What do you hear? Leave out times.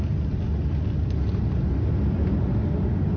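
Cabin noise in a Boeing 787-10 during landing.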